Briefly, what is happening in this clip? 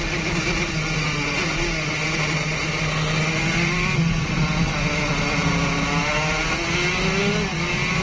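Racing kart engine heard from on board at full race pace, its note falling as the kart slows for corners and climbing again as it accelerates out, several times over.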